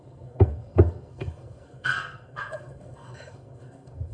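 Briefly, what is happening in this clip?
A metal fork scraping and clinking in a frying pan as cooked liver is pushed out onto a wooden plate.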